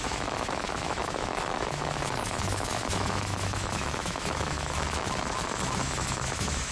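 Rain pattering on an open umbrella overhead: a steady, dense ticking of many close drops.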